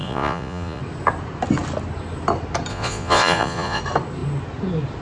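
Kitchen clatter: a bowl and dishes clinking and knocking against the countertop, a series of scattered clicks with the loudest about three and a half seconds in.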